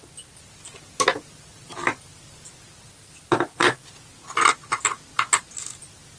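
Small plastic Lego pieces being set down and handled on a hard tabletop: a string of about ten sharp clicks and knocks, loudest a little over halfway through.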